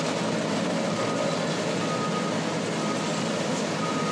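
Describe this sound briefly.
Diesel bulldozers and loaders running steadily as they work sand.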